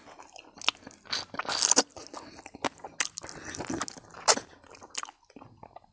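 Close-miked chewing of a mouthful of braised buffalo leg meat and rice: irregular sharp mouth clicks and crunches, with a quieter spell near the end.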